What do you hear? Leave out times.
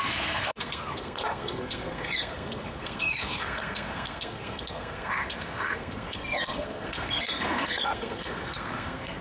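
A dense din of many waterbirds calling together.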